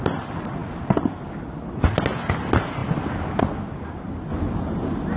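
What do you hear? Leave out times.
Aerial fireworks display: firework shells bursting one after another, a run of sharp bangs, often several in quick succession.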